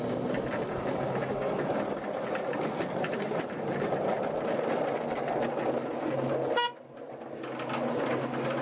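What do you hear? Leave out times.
A 5-inch gauge ride-on Whitcomb model locomotive running on its track, with a steady motor hum and the rumble of wheels on rail.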